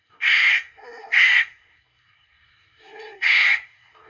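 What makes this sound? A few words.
crow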